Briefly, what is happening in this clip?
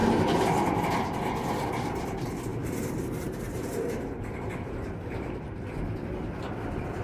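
Double-stack intermodal well cars of a freight train rolling past on the rails, a steady rumble with the clicking and clatter of wheels.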